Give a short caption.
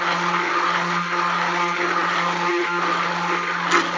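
Hand-held immersion (stick) blender running steadily, emulsifying eggs, mustard and sunflower oil into mayonnaise.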